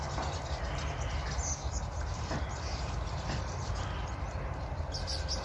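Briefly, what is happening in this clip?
Scattered high chirps from a large flock of small migrating birds, a few at a time, over a steady low rumble of wind on the microphone.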